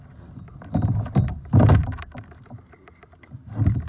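Water splashing beside a kayak as a big hooked catfish thrashes at the surface, in three bursts, the loudest about two seconds in.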